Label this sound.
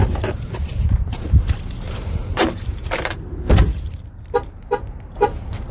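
keys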